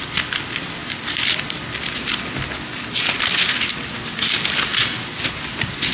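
Thin Bible pages being leafed through: a run of faint, irregular papery rustles and flicks.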